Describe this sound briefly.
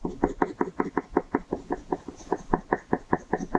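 Ballpoint pen scratching across paper in rapid, repeated hatching strokes.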